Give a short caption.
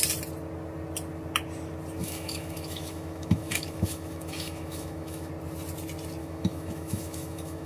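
Mixed vegetables tipped from a measuring cup into a glass bowl of mashed potato.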